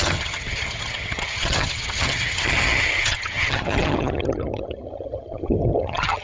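Water rushing down a water slide and splashing into a pool. About two-thirds of the way through the sound turns muffled and bubbly as the microphone goes underwater, and splashing returns near the end as it breaks the surface.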